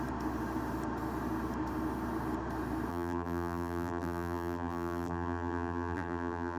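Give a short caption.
Steady hum of a small electric motor running throughout, with the hiss of an airbrush spraying a fade coat of paint.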